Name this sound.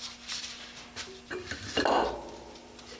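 rubbing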